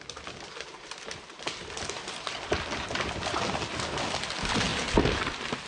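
A felled tree going over: a rush of swishing branches and cracking wood that builds over a few seconds, with heavy thuds about four and a half seconds in as it comes down.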